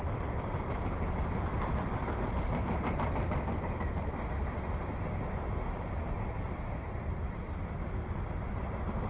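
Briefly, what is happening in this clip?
Loaded CSX coal hopper cars rolling past at close range: a loud, steady rumble of steel wheels on the rails.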